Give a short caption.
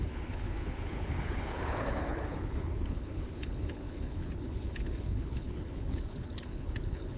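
Wind rumbling on the microphone during a bicycle ride.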